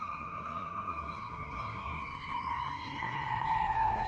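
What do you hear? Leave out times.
FDNY fire engine's mechanical siren winding slowly down in pitch.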